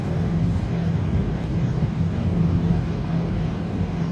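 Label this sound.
machine hum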